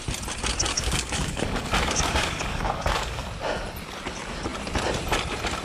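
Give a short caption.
Trek Session downhill mountain bike rolling fast over a dirt trail with roots and rocks: a steady rumble from the tyres, broken by frequent sharp knocks and rattles from the bike as it hits bumps.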